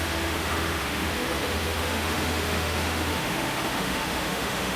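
Car engine idling: a steady low rumble under a constant hiss, the rumble thinning out about two-thirds of the way through.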